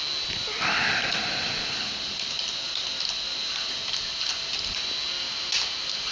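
Computer keyboard keystrokes as a folder name is typed: a scattered run of faint clicks with one sharper click near the end, over a steady faint high whine. A short breathy sound comes about a second in.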